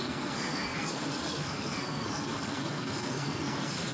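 Steady rumble of distant traffic, with a few short bird chirps.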